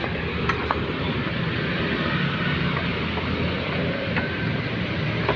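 Steady background noise, a low rumble with hiss, with a few faint clicks as hands work the radiator fan's plastic shroud and wiring connector.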